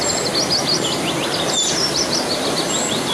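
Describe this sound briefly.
A songbird singing faintly.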